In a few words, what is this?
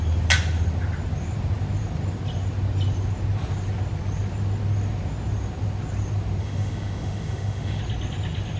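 road traffic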